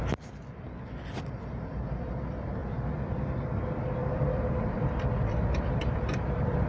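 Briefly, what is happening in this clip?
Light metallic clicks and taps of hand work refitting a screw at a car's clutch pedal bracket under the dashboard, over a steady low rumble.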